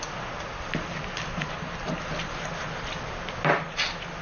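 Kitchen knife cutting raw pork chop meat away from the bone on a plastic cutting board: faint taps of the blade, with one sharp knock of the knife on the board about three and a half seconds in.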